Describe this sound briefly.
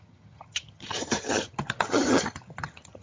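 Close-miked eating: a person chewing and biting mouthfuls of spaghetti and leftover bits of fried chicken, in irregular loud bursts, with a metal fork clicking and scraping in a plastic food tray.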